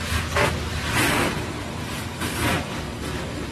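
A few faint, short rustles of a leather-and-suede handbag and the things inside it being handled and moved about.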